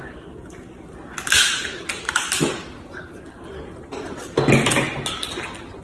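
Snow crab leg shells cracking and snapping as they are broken open by hand, a few sharp cracks and clicks: the loudest about one and a half seconds in, more around two and a half seconds, and another near five seconds.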